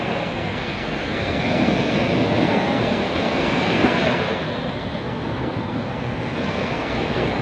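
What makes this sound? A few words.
wind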